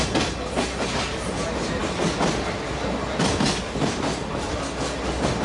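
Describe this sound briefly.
Sagano Scenic Railway trolley car running on its TR209 bogies, heard from inside the open-sided car: a steady loud rumble of wheels on rail with a continual clickety-clack as the wheels pass over rail joints.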